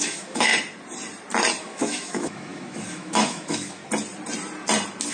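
Metal spoon scraping and knocking against a steel pan while cumin, sesame and poppy seeds are stirred during dry-roasting on low flame. The strokes are short and irregular, about one a second.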